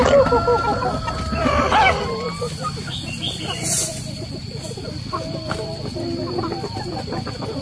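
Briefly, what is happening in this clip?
Free-range chickens clucking and calling, with a rooster crowing.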